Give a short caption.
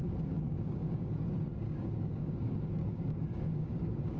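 Steady low drone inside the cabin of a Boeing 777-300ER on final approach, its GE90 engines and the airflow over the fuselage heard through the cabin wall.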